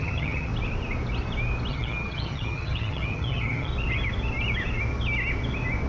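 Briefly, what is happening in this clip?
A songbird singing in bouts of quick chirping notes.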